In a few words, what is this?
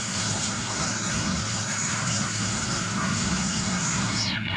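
engine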